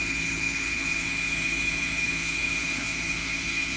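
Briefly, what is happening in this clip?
Electric hair trimmer buzzing steadily as it runs, edging the hairline around the ear.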